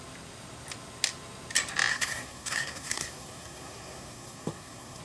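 Small plastic LEGO pieces clicking and clattering against each other and the tabletop as they are handled and sorted: a run of quick clicks in the middle, then one more click a little later.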